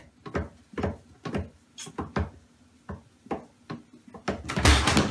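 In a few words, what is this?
kitchen cabinet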